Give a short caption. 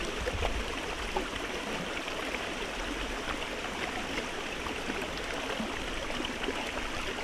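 Shallow rocky forest stream flowing and splashing over stones in small cascades, a steady babbling wash of water.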